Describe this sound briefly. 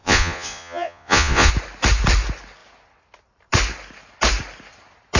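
Gunshots from a pistol and a rifle, fired in quick pairs and short strings with pauses between them, each shot echoing briefly.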